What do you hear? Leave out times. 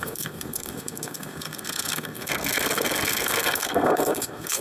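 Small metal clinks and rattles of nuts, bolts and a hand wrench being handled while a deck adapter bracket is bolted to the side of a mower deck.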